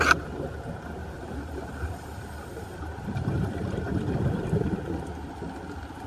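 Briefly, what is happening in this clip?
Scuba diver breathing through a regulator underwater.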